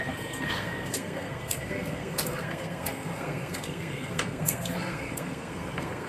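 A person eating puri with curry by hand: chewing, with irregular soft wet mouth clicks and smacks.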